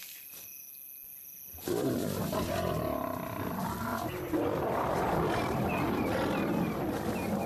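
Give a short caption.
Crickets chirping at night.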